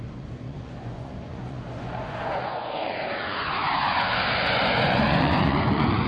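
Airplane passing close by, its engine noise swelling to a peak about four and a half seconds in with a sweeping, phasing rush, then easing off.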